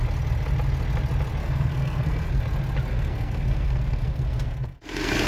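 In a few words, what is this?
crane engine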